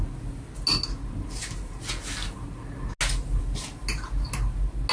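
A few faint, sharp clicks of two metal forks touching a bowl while croquettes are turned in beaten egg; the clearest click comes about a second in.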